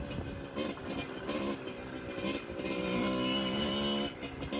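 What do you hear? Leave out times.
Small trail motorcycle engine being ridden, revving up and easing off again and again.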